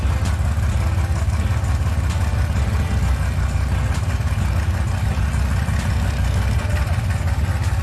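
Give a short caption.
Drag-race car engines idling loud and steady at the starting line.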